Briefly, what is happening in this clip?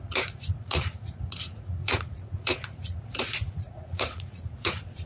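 Metal chopsticks clicking against a ceramic bowl as instant noodles are tossed and mixed with their seasoning.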